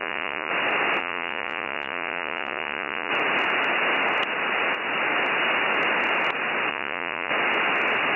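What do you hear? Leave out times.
Hiss of open shortwave band noise from a Winradio Excalibur Pro receiver in upper-sideband mode on an idle 8918 kHz aviation channel, with no station transmitting.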